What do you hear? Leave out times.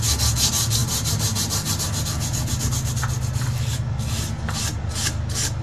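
Sandpaper rubbed back and forth by hand along the steel blade of a KA-BAR knife, cleaning it down to bare metal to get it ready for bluing. The strokes come quickly and evenly.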